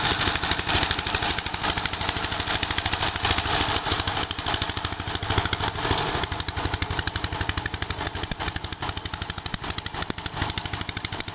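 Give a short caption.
12 HP single-cylinder diesel engine of a two-wheel power tiller running steadily under load while churning through a flooded paddy field, with a fast, even chugging.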